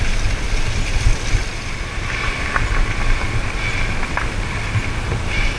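Fat bike rolling over a bumpy dirt trail: a steady rumble of tyres and bike rattle, with a couple of sharp knocks about halfway through.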